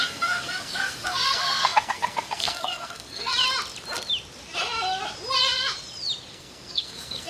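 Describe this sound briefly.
Chickens clucking.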